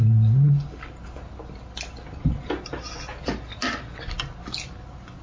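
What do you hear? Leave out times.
A person chewing a mouthful of gyro cheese fries, with soft wet mouth sounds.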